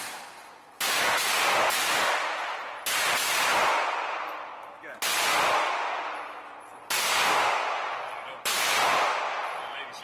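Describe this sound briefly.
Gunshots in an indoor firing range, fired one at a time: each a sharp crack with a ringing, echoing tail off the range walls, about twenty in all.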